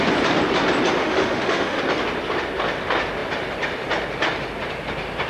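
Tank wagons of a freight train rolling away, their wheels clicking over the rail joints about three times a second, fading as the train recedes.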